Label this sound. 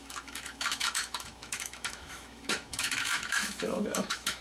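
tape runner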